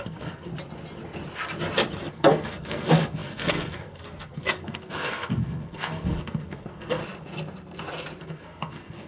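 Small handling noises of needle-nose pliers working soft copper wire on a paper template: irregular light clicks, taps and paper rustles.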